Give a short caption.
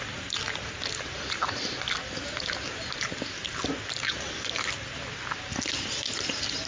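Close-up mouth sounds of someone eating rice and fish curry by hand: chewing and smacking, with many short sharp clicks scattered irregularly throughout.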